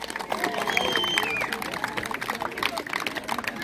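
Crowd clapping, a dense, even patter of many hands, with children's voices and calls over it.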